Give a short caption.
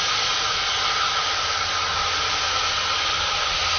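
Narrow-gauge steam locomotive hissing steam while standing with its train.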